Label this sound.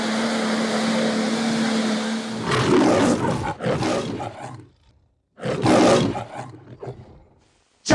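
soundtrack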